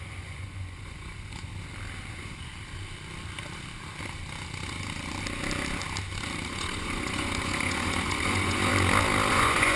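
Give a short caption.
Dirt bike engine riding along a trail, close to the microphone, its revs rising and falling as it accelerates.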